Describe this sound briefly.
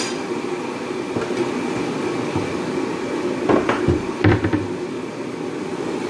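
A steady low hum.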